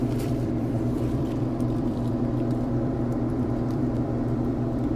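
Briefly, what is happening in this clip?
Kitchen cooking sounds.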